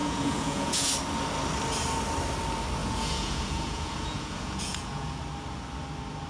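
Class 319 electric multiple unit moving along the platform, with a steady electric motor whine over the rumble of its wheels on the rails. A few brief knocks come through, the loudest about a second in.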